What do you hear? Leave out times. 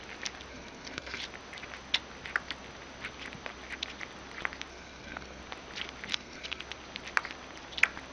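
Newborn puppy suckling at a baby bottle: quick, irregular wet clicks and tiny squeaks.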